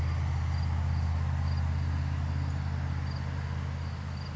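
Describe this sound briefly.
Crickets chirping in a steady, regular high pulse.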